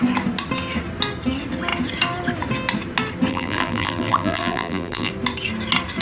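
A spoon stirring a cornstarch-and-water slurry in a small container, with quick, irregular clinks against its sides as the starch is dissolved so no lumps remain.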